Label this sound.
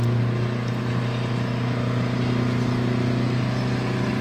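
engine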